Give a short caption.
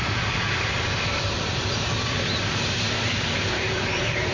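Jet airliner engines running steadily, an even rumble with a faint whine.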